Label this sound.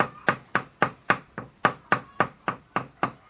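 cleaver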